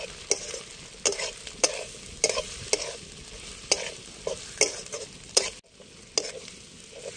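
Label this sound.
spatula stirring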